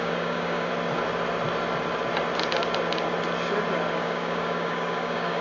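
Steady mechanical hum and whir of a home-movie film projector running, with a few faint clicks about two and a half seconds in.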